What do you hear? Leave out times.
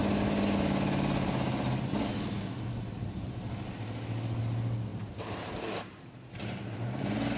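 1978 GMC four-wheel-drive pickup's engine revving in surges as the truck churns through a muddy field, its pitch rising and falling with the throttle and growing louder as it comes closer.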